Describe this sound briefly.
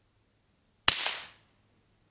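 A single shot from a scoped bolt-action .22 rifle firing CB .22 Short rounds.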